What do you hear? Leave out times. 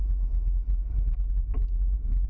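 Bicycle ride: steady low wind rumble on the microphone and tyre noise on the pavement, broken by scattered clicks and rattles from the bike going over bumps.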